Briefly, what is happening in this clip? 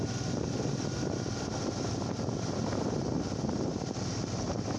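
A small engine running steadily as the vehicle is ridden along, with a constant rushing noise mixed in.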